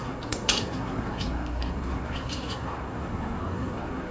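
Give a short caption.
Screwdriver working on the radiator hose clips of a Kawasaki ZX-14R: scattered sharp metal clicks and tool clinks.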